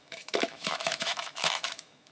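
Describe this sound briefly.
Clear plastic storage tubes and cases being handled with gloved hands: irregular clicks, knocks and scraping or rustling as a glue gun and glue sticks are slid in and out and lids are fitted.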